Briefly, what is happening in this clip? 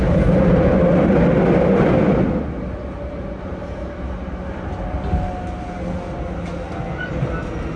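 Cabin running sound of a JR E233-1000 series electric train.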